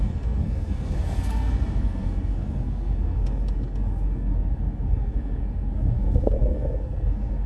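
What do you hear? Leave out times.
Car driving on the road: a steady low rumble of engine and tyres.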